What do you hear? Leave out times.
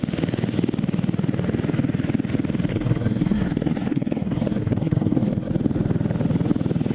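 Airbus H145 helicopter running on the ground, its twin turboshaft engines and rotors turning.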